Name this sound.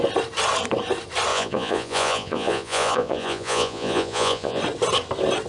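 hand plane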